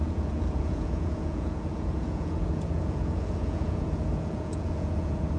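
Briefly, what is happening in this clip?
Mitsubishi Debonair classic car driving, heard from inside the cabin.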